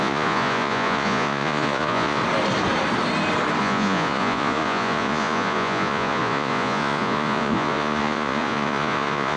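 Steady road noise of a car being driven along a highway, an even hum of tyres and engine with no sharp events.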